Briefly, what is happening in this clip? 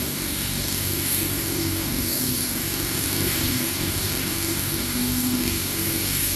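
CO2 laser cutting machine running through a cutting pass on 18 mm plywood: a steady machine hum and hiss.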